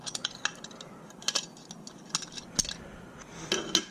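Small metal hard-drive parts clinking and clicking against each other and the drive's casing as they are pried loose and handled, a string of sharp light clicks.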